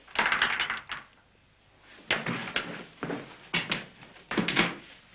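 Screwdriver turning screws in a wooden panel: several short bursts of clicking and scraping with brief pauses between.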